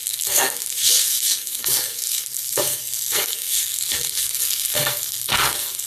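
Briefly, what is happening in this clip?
Garlic and rice frying on a flat hot plate.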